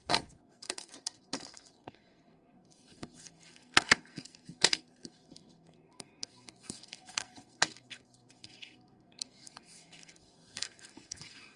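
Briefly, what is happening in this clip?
Gloved hands handling trading cards and plastic card sleeves, with scattered light clicks, taps and crinkles.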